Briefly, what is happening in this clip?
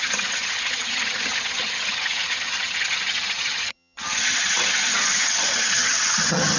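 Hot oil sizzling in a wok as flour-battered fish pieces deep-fry.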